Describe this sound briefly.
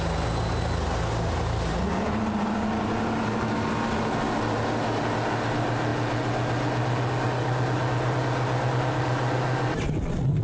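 Outboard engines of an RNLI inshore rigid inflatable lifeboat running at speed over a steady rushing hiss of wind and water. The engine note shifts in pitch several times.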